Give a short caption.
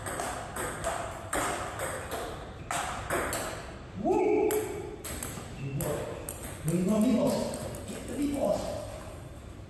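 Table tennis rally: a celluloid ball clicking back and forth off paddles and the table, a long run of quick, sharp clicks.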